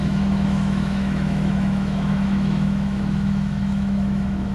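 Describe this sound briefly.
Caterpillar bulldozer's diesel engine running with a steady drone, with a few short knocks.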